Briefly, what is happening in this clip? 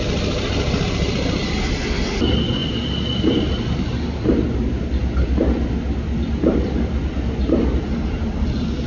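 Tokyo Metro 6000 series electric commuter train standing at the platform, its equipment giving a steady low rumble.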